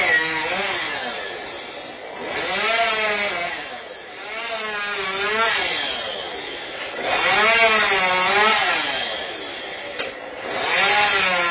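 Chainsaw revving up and easing off about five times, its pitch rising and falling with each burst.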